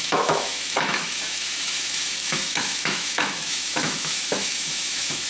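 Finely sliced leek sizzling as it fries in hot oil in a frying pan, turned with a wooden spatula that scrapes and knocks against the pan a dozen or so times.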